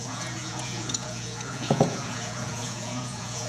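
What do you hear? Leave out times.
Brass shower-valve fittings and short plastic pipe pieces handled by hand over a steady background hum.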